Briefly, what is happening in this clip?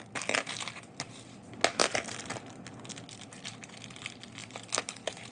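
Small metal split rings and carabiners clinking and clicking, with a plastic bag and packaging crinkling as they are handled and a split ring is pried open.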